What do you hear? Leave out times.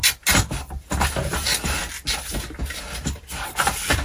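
Plastic clicking, knocking and rubbing as a red plastic grip wrench is fitted and adjusted around the pump head of a vacuum brake bleeder.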